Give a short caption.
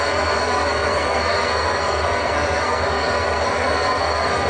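Renfe class 333.3 diesel locomotives idling while stood in double traction: a steady engine throb with a constant hum that does not change. A few brief, faint high chirps come over it.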